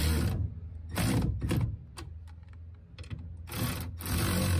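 Cordless electric ratchet spinning down the 9/16-inch nuts on a truck camper tie-down bracket, in three short runs with the last and longest near the end, and small clicks of the tool and hardware between them.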